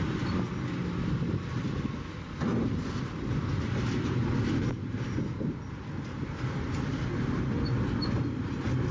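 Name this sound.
freight train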